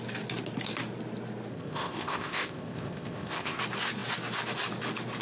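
Chef's knife cutting through peeled watermelon on a cutting board: faint, scattered crunching and light taps of the blade against the board, with a sharper click about a second in.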